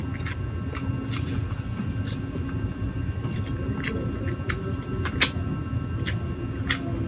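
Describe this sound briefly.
Close-miked mouth sounds of a person chewing and biting roast chicken eaten by hand: quiet, with scattered sharp wet clicks and smacks, a few louder ones, over a faint steady hum.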